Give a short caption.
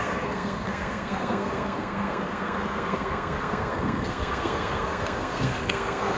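Steady wind rush on the microphone with road noise while riding a cruiser bicycle along a paved street.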